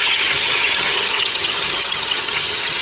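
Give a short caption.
Seasoned chicken thighs searing in hot butter in an Instant Pot's stainless steel inner pot on the sauté setting.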